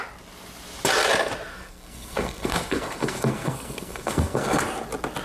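Clear plastic bags around model-kit parts crinkling and rustling as they are handled in a cardboard box, with a few light knocks.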